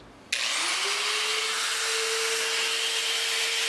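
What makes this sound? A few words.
die grinder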